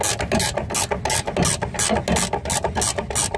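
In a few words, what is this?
ratchet wrench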